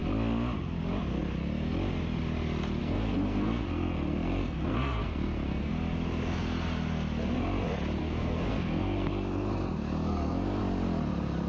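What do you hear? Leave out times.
Off-road dirt bike engine being ridden hard, loud throughout, its revs rising and falling constantly as the rider works the throttle through the gears, with a few sharp knocks from the bike over rough ground.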